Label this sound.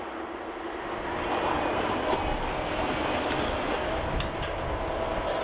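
logging machinery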